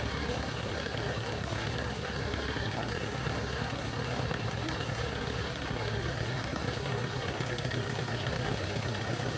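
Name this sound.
airplane engine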